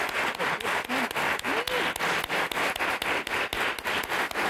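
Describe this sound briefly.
Lecture-hall audience applauding steadily throughout, many hands clapping at once.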